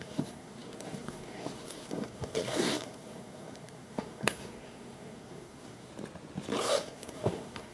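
A handbag's metal zipper is pulled twice, a few seconds apart, each pull a short scratchy run. Between the pulls there is one sharp click, with soft rustling of the fabric lining as the bag is handled.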